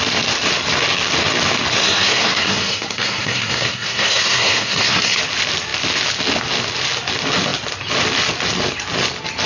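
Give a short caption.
Woven plastic sacks rustling and crinkling as they are handled.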